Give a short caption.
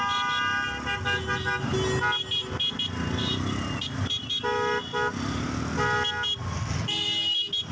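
Dense street traffic: vehicle horns honking over and over in short beeps, with engines running underneath.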